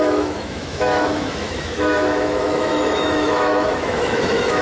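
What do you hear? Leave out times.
A locomotive's multi-chime air horn playing a horn show.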